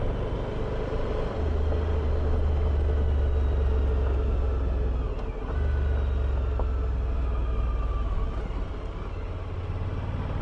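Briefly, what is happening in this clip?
Motorcycle engine running under way, its pitch rising and falling with the throttle, over a heavy low wind rumble on the microphone.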